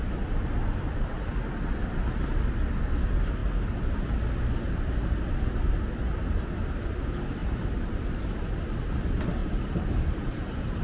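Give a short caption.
City street ambience: a steady wash of traffic rumble and general street noise.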